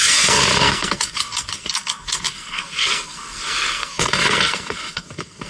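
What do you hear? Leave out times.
Handheld mechanical tally counter being clicked.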